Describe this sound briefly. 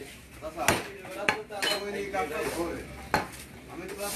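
Butcher's cleaver chopping goat meat on a wooden log chopping block: about eight sharp, irregularly spaced strikes, with people talking in the background.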